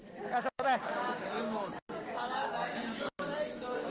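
Several voices talking over one another in a large hall: audience chatter. The audio cuts out briefly three times.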